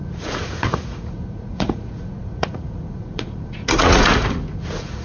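Sparse faint clicks, about one a second, then a louder short noise just past three and a half seconds in.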